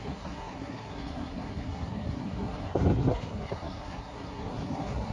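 Passenger carriages of a train rolling across a concrete overbridge, wheels clattering steadily on the rails, with a brief louder low rumble about three seconds in.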